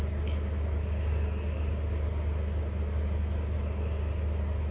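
Steady low hum with a faint even hiss of room noise, no change throughout.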